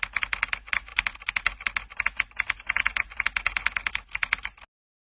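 Keyboard typing: a fast, steady run of key clicks that stops suddenly near the end. It matches text being typed out letter by letter on screen.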